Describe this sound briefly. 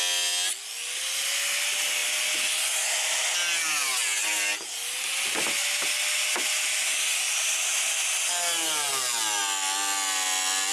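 Hand-held electric angle grinder with an abrasive disc cutting the excess plastic off a thermoformed acrylic sign letter. The motor whines continuously, its pitch dipping and recovering again and again as the disc bites into the plastic and eases off.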